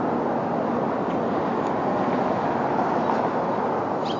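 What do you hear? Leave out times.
A steady outdoor roar of wide, even noise that slowly fades.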